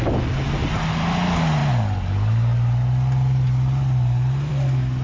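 Toyota FJ Cruiser's V6 engine under heavy throttle, driving the SUV up soft sand with its wheels spinning. The engine note climbs, drops back about one and a half seconds in, then holds steady under load.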